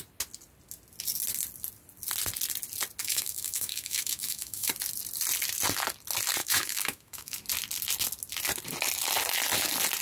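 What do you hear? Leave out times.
Thin plastic lollipop wrapper crinkling and tearing as it is pulled off the candy by hand, in busy stretches of rustle.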